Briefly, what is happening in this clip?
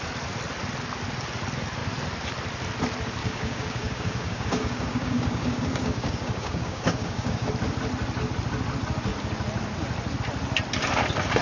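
Shallow floodwater running steadily across the ground.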